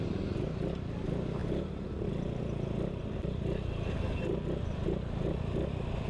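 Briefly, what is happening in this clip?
Small automatic scooter running along a rough off-road trail, a loud, steady engine-and-road rumble.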